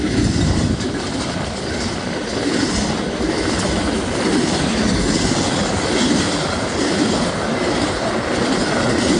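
Loaded double-stack intermodal well cars of a fast freight train rolling past at speed: a steady, loud rumble of steel wheels on rail, with the wheels clicking over the rail joints.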